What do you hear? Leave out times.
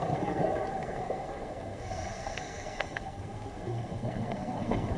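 Muffled underwater sound from a scuba diver's camera: the diver's exhaled bubbles gurgle and swell and fade in turn, and there are a few brief hisses from the regulator.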